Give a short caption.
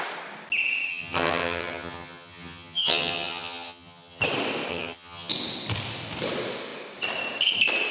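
Fighting sticks striking sticks, gloves and helmets in sparring.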